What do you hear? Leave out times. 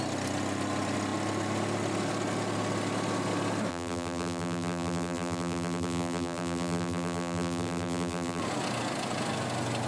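A 1986 Jeep Cherokee XJ's 2.5-litre four-cylinder engine idling steadily.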